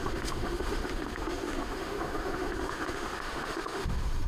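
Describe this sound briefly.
Steamed banana-leaf parcels handled and set down on a woven bamboo tray.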